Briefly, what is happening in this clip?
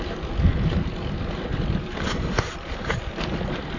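Wind buffeting the microphone of an action camera on a moving bicycle, with rolling tyre noise.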